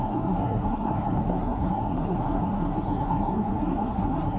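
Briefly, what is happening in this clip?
Car driving: steady engine and road noise with no sharp changes.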